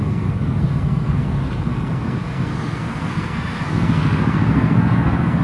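Low, steady diesel rumble of an approaching freight train's locomotives, getting louder about three and a half seconds in.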